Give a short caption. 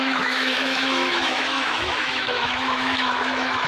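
Toy-grade RC jet boat's small electric motor running with a steady whine, over the hiss and splash of the water it throws up as it speeds across a pool.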